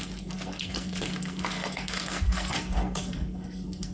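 Plastic spice-mix packet crinkling in the hands as it is opened: a quick irregular run of small crackles, busiest in the middle, over a steady low hum.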